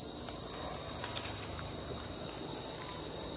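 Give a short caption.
Steady, high-pitched insect chorus, one continuous trill.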